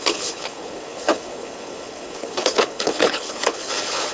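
Light, scattered clicks and knocks of a thin plastic VHS case being handled, about five in all, with a faint rustle near the end.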